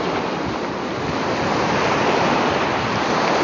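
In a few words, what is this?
ocean waves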